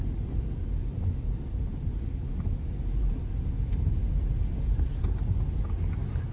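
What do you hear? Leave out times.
Steady low rumble of road and tyre noise inside a moving car's cabin, on a wet road.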